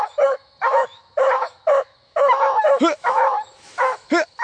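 Hunting dog yelping and barking in quick succession, about two calls a second, a couple of them trailing off into a falling whine. It is the excited crying of an armadillo dog straining to get at its quarry.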